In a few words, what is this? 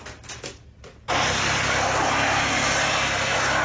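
van wheelspin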